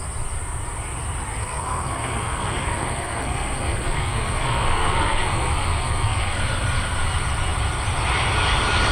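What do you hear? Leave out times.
Boeing 737-800 airliner's CFM56-7B turbofan engines on final approach, a steady jet rumble growing louder as the plane comes in to land. An engine whine slides down in pitch as it passes close by.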